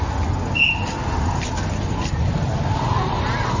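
Outdoor urban ambience with a steady low rumble of traffic. A short high squeak comes about a second in.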